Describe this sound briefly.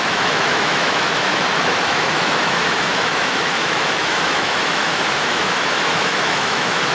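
Heavy rain pouring down in a steady, loud rush.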